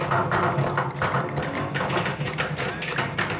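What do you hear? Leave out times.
Voices talking and laughing over the irregular clicking and knocking of a hand-turned metal mixer working olive paste in a steel drum.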